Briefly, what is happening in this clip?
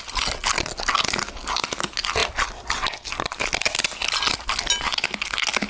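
Golden retriever biting and chewing crunchy food close to the microphone: a dense, unbroken run of crisp crunches and chews.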